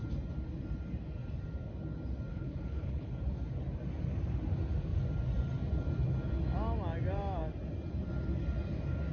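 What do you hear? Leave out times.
Union Pacific auto-rack freight train rolling past at speed over a grade crossing.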